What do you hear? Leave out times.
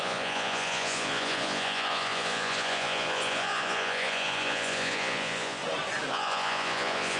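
Spectators talking and calling out in a large sports hall, many voices overlapping.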